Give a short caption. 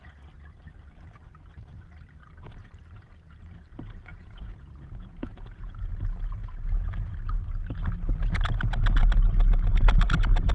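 Raw underwater camera audio.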